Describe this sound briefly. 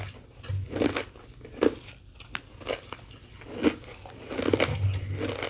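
Close-miked chewing of powdery carbonated ice: rapid, crisp crunches in runs.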